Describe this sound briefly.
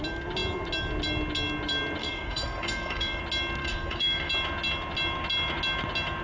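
Level-crossing warning bell ringing rapidly and steadily as the signals flash.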